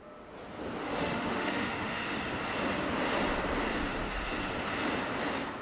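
A train passing over the level crossing: its running noise builds about a second in, holds loud, and eases near the end. The crossing's warning bell rings steadily at the start before the train drowns it out.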